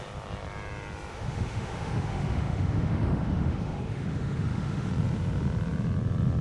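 Small propeller-driven target drone flying overhead, its engine a steady buzz that grows louder about two seconds in, the pitch sliding as it passes.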